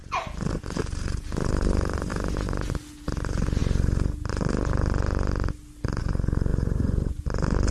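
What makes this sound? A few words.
cat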